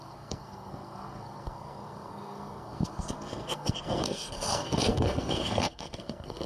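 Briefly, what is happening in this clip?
A steady, high insect chorus of the night.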